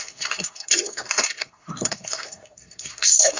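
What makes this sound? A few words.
monkey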